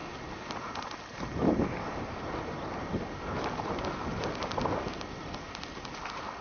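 Wind buffeting the camera microphone, with a rumbling gust about one and a half seconds in and gusts after it, over scattered small clicks and crunches.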